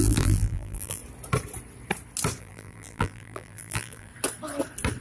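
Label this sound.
basketball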